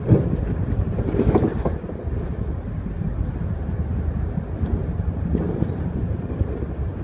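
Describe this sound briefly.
Mercedes city bus moving along a street, heard from inside: a steady low engine and road rumble, with a few short knocks and rattles as it goes over bumps.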